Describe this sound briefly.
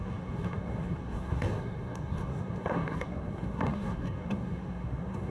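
Parts being packed into an aluminium carry case: a few sharp knocks and clicks as a padded pole and fittings are set into its foam-lined tray.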